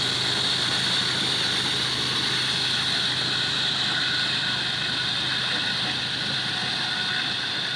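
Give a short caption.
A freight train passing close by.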